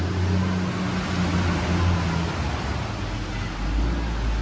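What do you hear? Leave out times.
Caterpillar wheel loader's diesel engine working under load, its rumble rising and falling as it drives in and pushes a bucket of garbage over the trailer edge.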